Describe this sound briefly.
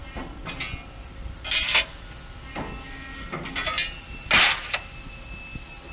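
Press brake bending sheet-metal parts: a run of sharp metallic clanks and knocks as the parts are handled and pressed.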